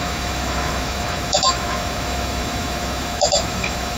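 Two computer mouse clicks about two seconds apart, each a quick press-and-release double tick, over a faint steady hum.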